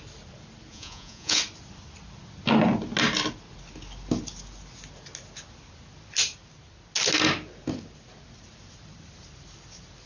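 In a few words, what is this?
knitting handling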